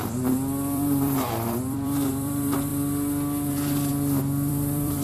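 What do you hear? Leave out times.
Small electric motor of a hand-held garden tool running steadily.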